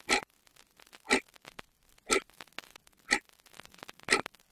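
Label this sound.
clock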